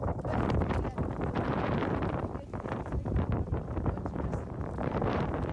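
Strong wind buffeting the phone's microphone, a loud rushing rumble that eases briefly partway through and then picks up again.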